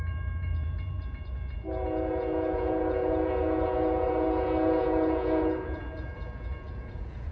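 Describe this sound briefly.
CSX diesel freight locomotive's air horn sounding a grade-crossing warning: a long blast, a short one.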